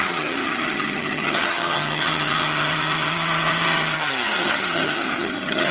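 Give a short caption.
Gas chainsaw cutting into a block of wood, the engine revving up and down over and over.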